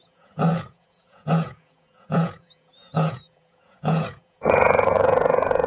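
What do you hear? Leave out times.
Lioness roaring: a string of deep grunting calls.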